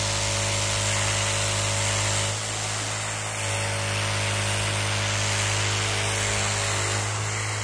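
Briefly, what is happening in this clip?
Parkside PRDSP 20-Li A1 cordless backpack sprayer's electric pump humming steadily under the hiss of water spraying from the nozzle.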